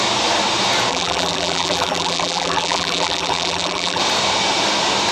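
Jet engines of a Boeing 757-300 running at taxi power: a steady rushing noise with a whine held on several even tones.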